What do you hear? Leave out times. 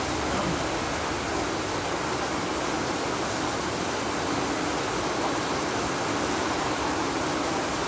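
Heavy tropical-storm rain pouring down steadily, an even, unbroken hiss.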